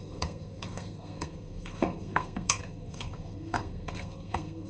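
A spoon clinking against a mixing bowl at uneven intervals, about ten sharp clicks, while semolina batter with chopped vegetables is stirred with a little water into a thick paste.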